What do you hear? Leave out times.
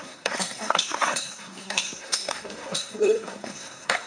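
A hand-lever press clanking and clinking irregularly as its steel lever is worked down and up over a row of glued cardboard firework tubes. The knocks are sharp metallic ones with a short ring.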